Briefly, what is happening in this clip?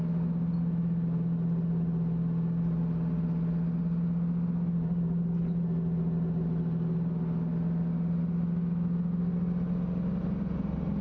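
Ride inside a 2000 NovaBus LFS city bus: its engine drones steadily.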